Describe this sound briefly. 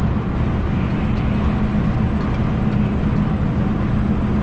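MAN TGX truck's diesel engine running at a steady cruise under road and tyre noise, heard from inside the cab: an even, constant drone.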